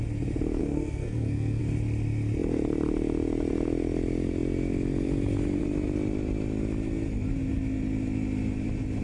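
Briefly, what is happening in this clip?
Suzuki GSX-R125's single-cylinder engine, fitted with an aftermarket muffler, heard from the rider's seat while riding. The revs climb in each gear and drop sharply at the gear changes, several times over.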